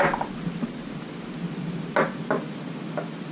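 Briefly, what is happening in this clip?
Old glass bottles being handled and set down on a wooden desk: several short, light knocks of glass on wood.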